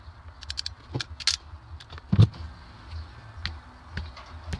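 Ratcheting crimp tool clicking as it squeezes a red insulated butt connector onto a wire: a quick run of clicks about half a second in, a louder knock near the middle, then scattered light clicks of handling over a low hum.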